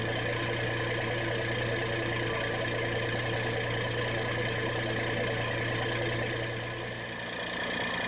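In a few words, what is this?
snowcat engine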